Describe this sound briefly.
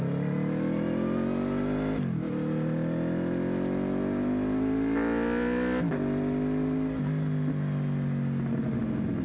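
Honda VFR800F's V4 VTEC engine breathing through an SC Project slip-on exhaust, heard from the rider's seat while riding.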